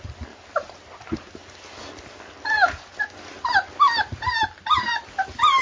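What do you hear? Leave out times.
24-day-old puppies whining in short, high-pitched, arching cries over raw meat.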